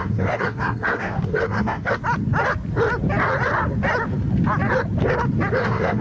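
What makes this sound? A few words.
dog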